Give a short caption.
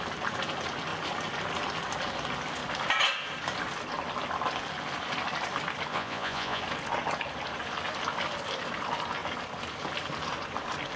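Young jackfruit bubbling in broth in a metal pot while a spoon stirs it, with scraping and occasional knocks of the utensil against the pot.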